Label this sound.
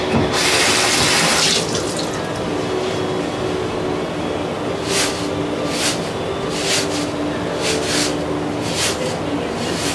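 water tap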